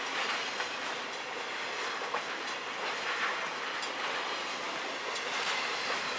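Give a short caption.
CSX freight train's cars rolling past at speed: a steady rushing rumble of steel wheels on rail, broken by occasional sharp clacks.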